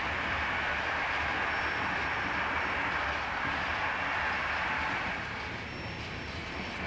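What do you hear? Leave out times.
Steady running noise of a moving passenger train inside a type 156A first-class carriage: a rushing hiss over a low rumble from the wheels and track.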